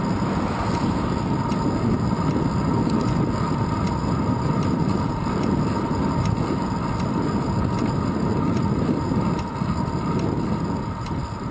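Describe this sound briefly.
Wind rushing over a handlebar-mounted GoPro in its housing, with road rumble from a moving bicycle.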